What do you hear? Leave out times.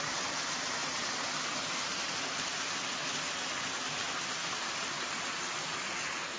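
Mountain stream rushing steadily over rocks.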